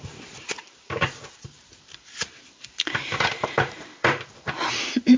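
A tarot deck being picked up off a wooden table and shuffled by hand: scattered light taps and slides of cards at first, then denser rustling of cards with sharp clicks from about halfway through.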